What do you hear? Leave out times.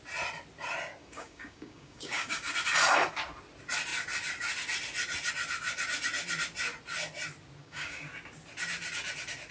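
A pen drawing on cardboard: scratchy rubbing strokes in stretches with short pauses, and four sharp knocks along the way.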